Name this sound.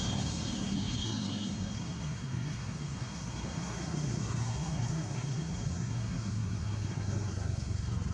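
vehicle engine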